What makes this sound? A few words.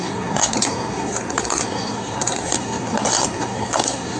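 footsteps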